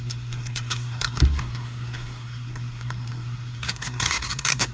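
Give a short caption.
Small clicks, creaks and scraping of hard plastic as the snap tabs of a KRX fuel pump module are wiggled and worked loose by hand.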